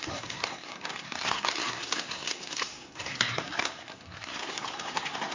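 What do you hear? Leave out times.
Crinkly plastic snack packet being handled, snipped open with scissors and tipped out onto a paper plate: a continuous run of crinkling with short sharp snips.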